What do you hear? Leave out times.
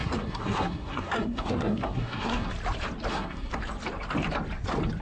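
Water splashing and slapping irregularly against the aluminum hull of a Grumman Eagle 15 sailing canoe under way, over a steady low wind rumble on the microphone.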